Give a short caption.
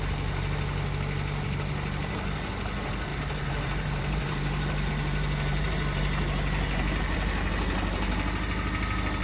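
Komatsu D20P bulldozer's diesel engine running steadily, a low even hum whose pitch shifts slightly now and then.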